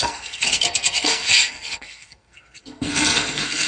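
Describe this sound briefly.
Wooden paint stirrer scraping oily fabrication residue out of a steam boiler's skim tapping, rapid scraping strokes against metal in two spells.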